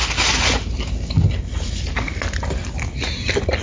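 Close-miked chewing and small mouth sounds of people eating flaky spinach-and-feta pastry, with sips from a drink bottle's mouthpiece. There are scattered small clicks and a soft low thump about one and a half seconds in.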